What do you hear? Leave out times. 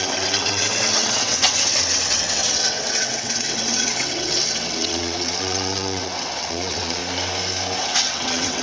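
Motorcycle engine on a slide-bike training rig, revving up and easing off several times as the bike circles and leans, its pitch rising and falling with the throttle.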